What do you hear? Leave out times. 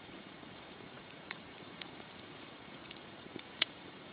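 Wood campfire burning: a steady soft hiss with scattered sharp crackles and pops, two of them louder than the rest.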